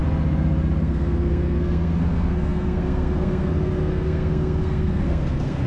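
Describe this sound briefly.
Scania K230UB bus's 8.9-litre DC9 five-cylinder diesel engine, heard from inside the passenger cabin, working through the gears of its ZF Ecomat 6HP502C automatic gearbox. The engine note drops and rises several times as the gearbox changes gear.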